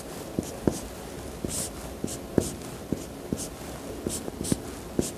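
Marker pen drawing short dashes on a whiteboard: a brief scratchy stroke and a light tap of the tip for each dash, about two a second.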